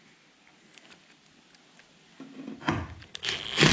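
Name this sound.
power drill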